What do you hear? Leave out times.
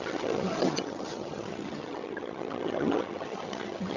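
Irregular knife taps and knocks with wet handling sounds as mackerel are cut up and cleaned by hand on a pier rail, over a steady background wash of water and wind.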